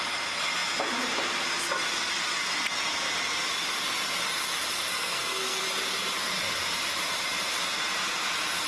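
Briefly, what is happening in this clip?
Steady, loud hissing noise of running machinery, unchanging throughout.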